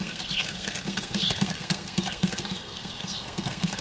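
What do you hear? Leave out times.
A metal wire whisk clicking and scraping against a glass bowl as it stirs a thin liquid, with small birds chirping repeatedly in the background.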